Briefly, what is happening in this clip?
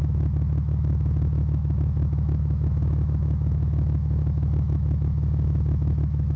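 Audi A4 3.0 quattro's V6 heard right at the tailpipe of its custom exhaust.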